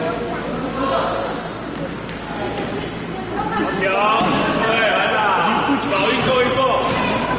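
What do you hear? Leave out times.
Basketball dribbling and bouncing on a wooden gym floor, with shoes squeaking and voices shouting through much of it, echoing in a large hall.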